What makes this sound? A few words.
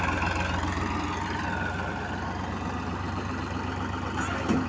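tractor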